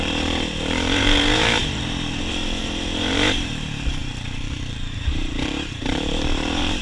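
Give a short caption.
Honda CRF250F dirt bike's single-cylinder four-stroke engine ridden hard off-road, its pitch repeatedly rising and falling as the throttle is opened and shut.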